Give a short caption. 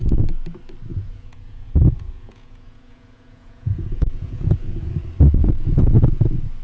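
Handling noise from the camera being picked up and carried.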